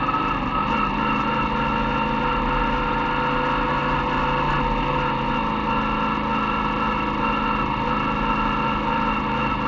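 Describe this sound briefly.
Modified race car's engine heard from inside the cockpit, running hard at a fairly steady speed.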